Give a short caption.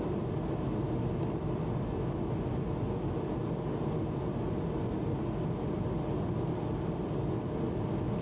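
Steady cabin noise of an Airbus A220 climbing shortly after takeoff, heard from a window seat beside the wing: its Pratt & Whitney PW1500G geared turbofan engines and the rushing airflow make a constant low rumble, with a few faint steady hums above it.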